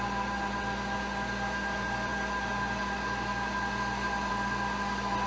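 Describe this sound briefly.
Meade 10-inch LX200GPS telescope's drive motors slewing.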